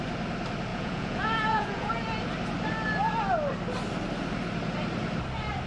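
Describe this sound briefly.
School bus engines idling in a steady low hum at the curb.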